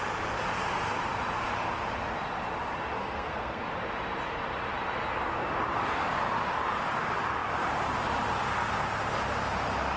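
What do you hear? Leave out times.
Twin-engined jet airliner on its takeoff roll at full power, heard from across the airfield: a steady, loud rushing noise that swells gently now and then.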